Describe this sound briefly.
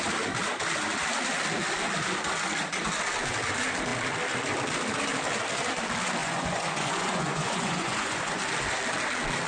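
A long string of firecrackers going off in a continuous, rapid crackle. It holds steady and loud throughout.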